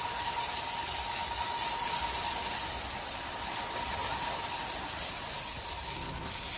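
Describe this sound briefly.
Sawmill machinery running: a steady hiss with a constant high whine.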